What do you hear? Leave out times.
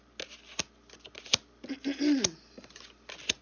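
A tarot deck being shuffled by hand.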